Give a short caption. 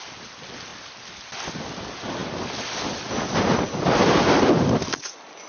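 Strong wind buffeting the microphone over waves washing against the river bank. The gusts swell and fade.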